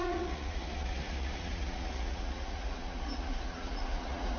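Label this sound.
freight train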